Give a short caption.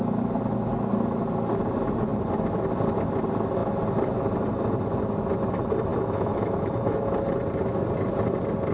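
Steady noise inside the cockpit of a Colomban CriCri jet as it rolls along the ground, low and even throughout with a faint hum in it.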